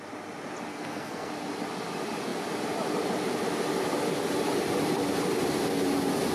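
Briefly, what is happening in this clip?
Indian Railways diesel locomotive horn.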